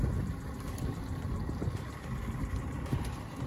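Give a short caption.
Yamaha V6 150 outboard motor running with a steady low rumble, mixed with wind on the microphone.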